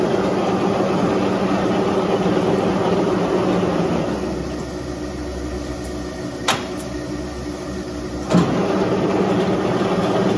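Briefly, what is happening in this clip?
1941 Monarch 12CK engine lathe running with a steady hum.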